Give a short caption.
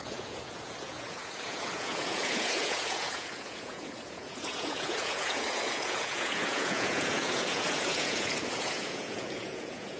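Sea waves washing onto a shore.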